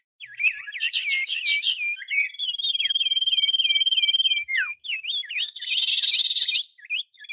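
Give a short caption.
Common iora (cipoh/sirtu) calling busily.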